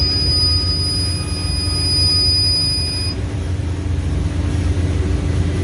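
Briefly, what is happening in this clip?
Steady low electrical hum from the induction furnace setup.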